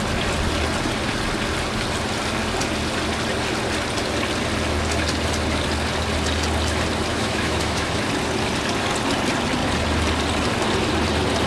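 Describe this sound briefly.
G-scale model freight cars rolling along garden railway track, a steady rushing rumble of many wheels on the rails with an uneven low hum under it.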